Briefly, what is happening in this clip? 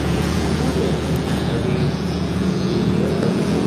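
Indistinct background voices over a steady low hum.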